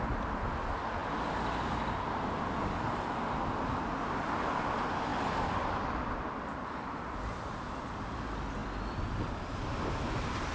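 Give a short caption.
Road traffic heard from a moving bicycle, with wind rumbling on the action camera's microphone throughout.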